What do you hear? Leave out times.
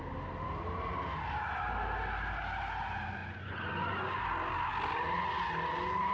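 Ford Mustang drift car sliding: the engine revs hard, its pitch rising and falling, over the hiss and squeal of spinning tyres.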